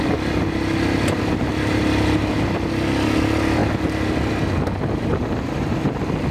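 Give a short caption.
ATV engines running steadily as the quad bikes ride along, an even motor hum without sharp revving.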